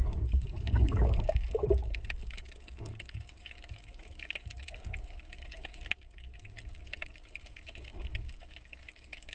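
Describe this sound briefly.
Underwater rushing and gurgling of water around the camera, with scattered clicks and knocks, as a spearfisher hauls in a speared amberjack.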